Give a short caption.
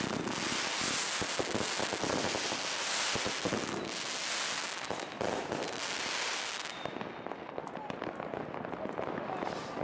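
Fireworks finale: a dense barrage of bangs and rapid crackling from many shells and crackling stars going off at once.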